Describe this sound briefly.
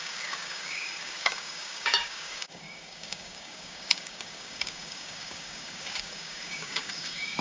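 A metal tin and its lid clink and tap as they are handled.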